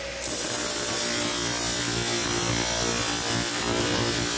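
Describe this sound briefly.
Motor-driven grinding wheel running steadily while a steel gaff-blade blank is pressed against it, giving a loud grinding hiss as the rough blank is ground down toward a semi-finished blade.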